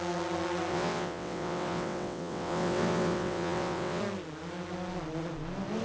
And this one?
drone DJI
DJI quadrotore drone flying with variations around the microphone.
Recorded with Schoeps MS, reduced to LR stereo
recorded on Sounddevice 633
France, 2021
DJI, drone, field-recording